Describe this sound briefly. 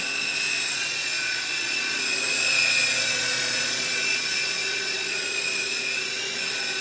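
T642C coaxial RC toy helicopter in flight: its small electric motors whine and its twin rotors buzz steadily. The pitch wavers slightly as the throttle changes.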